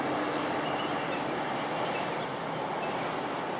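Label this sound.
ambient noise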